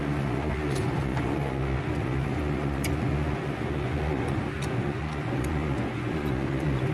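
Steady low hum of a workshop background, with a few faint light clicks of hand tools being picked up and handled.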